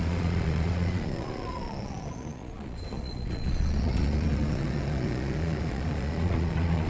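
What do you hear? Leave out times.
SEM wheel loader's diesel engine revving hard and easing off in repeated cycles as it works the bucket between the gravel pile and the dump truck.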